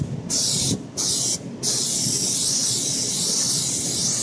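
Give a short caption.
Aerosol can of Plasti Dip spraying with a steady hiss as a light first coat goes on.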